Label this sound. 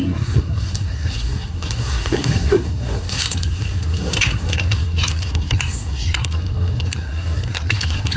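hum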